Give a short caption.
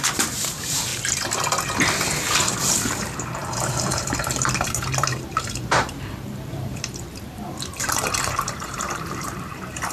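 Water poured from a plastic bucket through a plastic funnel into a plastic bottle: an uneven thin stream splashing and trickling, with scattered drips.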